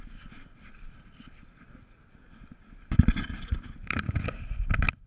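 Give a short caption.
Collar-mounted GoPro jostled by a trotting Irish wolfhound: uneven knocks and thumps with a constant rattle.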